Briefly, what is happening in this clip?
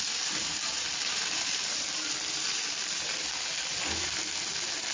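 Chopped onion, capsicum and cabbage sizzling in hot oil in a steel kadhai: a steady frying hiss with a few faint ticks.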